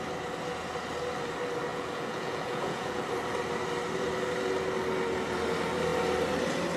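Skid-steer loader with a snow pusher attachment, its engine running steadily under load as it pushes a pile of snow, gradually getting louder as it draws closer.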